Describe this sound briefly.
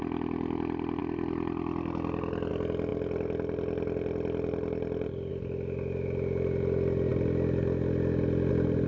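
Ford Focus ST's turbocharged 2.0-litre four-cylinder engine idling steadily.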